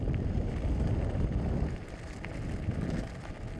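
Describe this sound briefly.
Wind rushing over a chest-mounted GoPro's microphone as a mountain bike rides along a gravel path, with the tyres crunching and rumbling over the gravel.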